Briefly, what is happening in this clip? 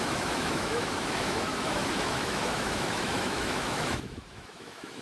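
Water pouring down a tall artificial rock waterfall into a rapids-ride channel: a loud, steady rush of splashing water.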